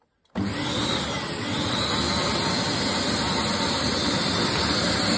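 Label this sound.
vacuum cleaner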